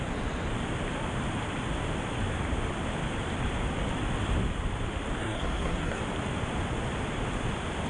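Steady rush of whitewater river rapids around a raft, with wind rumbling on the microphone.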